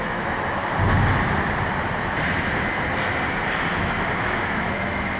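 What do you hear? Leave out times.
Steady rushing noise of an indoor ice hockey rink during play.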